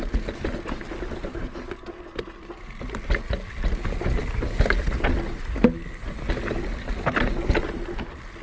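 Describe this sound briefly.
Pivot Switchblade full-suspension mountain bike riding fast over a stony singletrack: a steady low rumble of tyres rolling on rock and dirt, with frequent rattles and knocks as the wheels hit stones.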